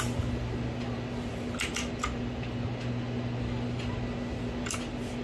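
Outemu Blue clicky switches on a Sunsonny SK-K1 mechanical keyboard with ABS double-shot keycaps, pressed a few times: a single click, a quick group of three about one and a half seconds in, one more, then a cluster of clicks near the end. A steady low hum sits underneath.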